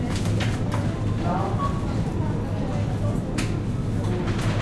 Supermarket Ambience
Ambience of a Supermarket in Switzerland.
ambience, cash, cashier, cash-register, change, checkout, field-recording, grocery, market, money, people, shop, shopping, store, supermarket, wallmart